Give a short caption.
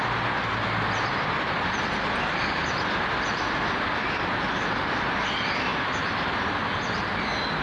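Steady outdoor background noise with a low hum, with scattered faint bird chirps throughout.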